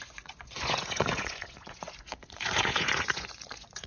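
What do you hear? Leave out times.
Hands churning and squelching through thick wet mud, with sloshing and dripping of muddy water in irregular bursts.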